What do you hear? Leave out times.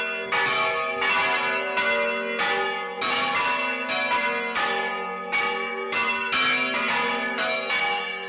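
Church bells rung by hand, heard close up in the belfry.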